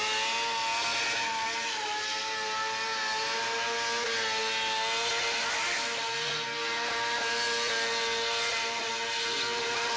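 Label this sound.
motorcycle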